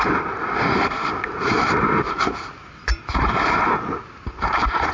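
Loud, irregular rustling and buffeting noise right on a head-worn camera's microphone, coming in several gusts with crackly scrapes and short lulls between them.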